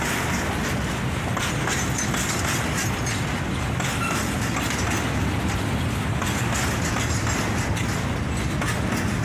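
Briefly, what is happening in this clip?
Freight train wagons, covered boxcars and hoppers, rolling past close by: a steady rumble and rattle of steel wheels on the rails.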